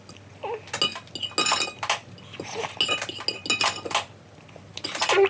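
Metal cutlery clinking and scraping against a plate in quick, irregular strikes with a bright ring, as the last of the instant noodles are scooped up.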